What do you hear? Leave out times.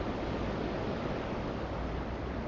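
Surf washing on the beach, a steady rush of wave noise.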